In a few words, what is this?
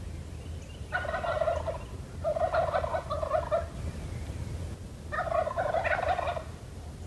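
turkey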